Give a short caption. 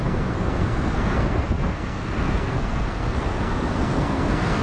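Storm surf churning and breaking against shore rocks, with strong wind buffeting the microphone in a steady, loud, low rumble.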